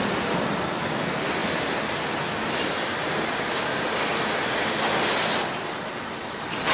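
Steady rushing noise with no distinct tone. Its high end drops away about five and a half seconds in, then a louder hissing swell comes near the end.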